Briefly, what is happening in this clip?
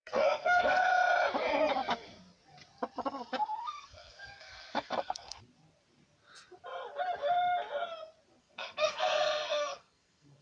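Game roosters crowing several times in a row.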